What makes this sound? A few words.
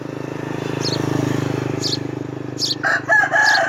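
rooster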